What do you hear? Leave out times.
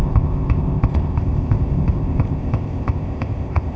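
In-cabin sound of a Fiat Toro Volcano's 2.0 turbo-diesel four-cylinder driving on the highway: steady engine drone with road and tyre rumble, easing off at times.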